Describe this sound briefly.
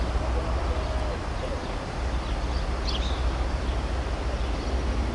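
Scattered short bird chirps over a steady low rumble and hiss.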